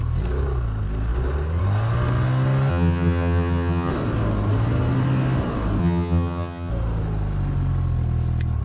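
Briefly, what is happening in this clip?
Snowmobile engine running steadily.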